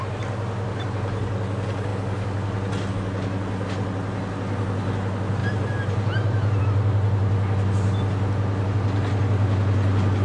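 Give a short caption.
Class 55 Deltic diesel locomotive, with its two Napier Deltic two-stroke opposed-piston engines, running with a steady low drone.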